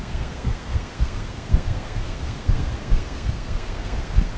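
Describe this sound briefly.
Low, irregular thumping and rumble on the microphone of a body-worn action camera, over a faint steady hiss.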